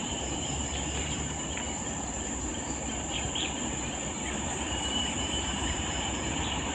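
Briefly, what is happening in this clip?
Steady high-pitched drone of insects, with a few faint, short whistled calls.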